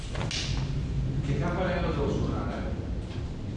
"I’m walking in the rain, Monday again, in the time of COVID19" Soundwalk
Chapter CI of Ascolto il tuo cuore, città. I listen to your heart, city
Monday, June 8th 2020. San Salvario district Turin, walking to Corso Vittorio Emanuele II and back, ninety days after (but day thirty-six of Phase II and day twenty-three of Phase IIB and day seventeen of Phase IIC) of emergency disposition due to the epidemic of COVID19.
Start at 3:50 p.m. end at 4:09 p.m. duration of recording 19’11”
As binaural recording is suggested headphones listening.
The entire path is associated with a synchronized GPS track recorded in the (kmz, kml, gpx) files downloadable here:
go to Chapter LI, Monday April 20th 2020
Torino, Piemonte, Italia, 8 June 2020, 15:50